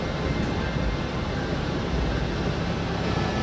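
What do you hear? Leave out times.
Helicopter cabin noise in cruising flight: a steady drone of rotor and engine with a thin, steady high whine running through it.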